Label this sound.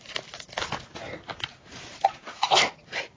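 sneeze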